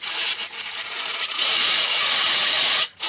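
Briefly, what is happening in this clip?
Cordless drill spinning a carbide burr, grinding into wood to cut out bark and rot: a steady high motor whine over the rasping of the cutter in the wood.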